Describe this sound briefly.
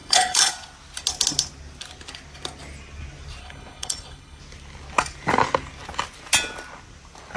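Plastic zip ties being pulled tight through their ratchet locks.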